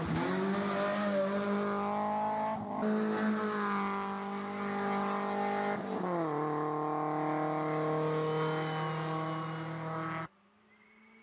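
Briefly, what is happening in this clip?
BMW 318is rally car's engine revving hard as the car comes up close at racing speed.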